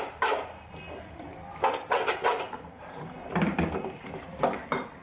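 Steel spoon knocking and scraping against a steel pan as noodles are stirred and tossed. The knocks are irregular: two near the start, a quick run of four about two seconds in, and a few more near the end.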